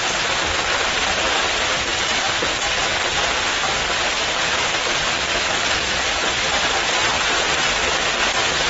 Mestni park, Slovenia - public toilet, rain on roof and umbrella